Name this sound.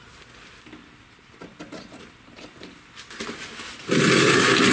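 rag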